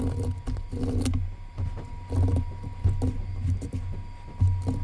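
Typing on a computer keyboard: irregular keystroke clicks and soft thuds, with a faint steady whine behind them.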